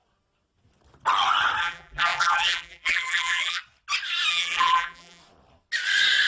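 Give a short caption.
Cat yowling, over and over: a few short calls.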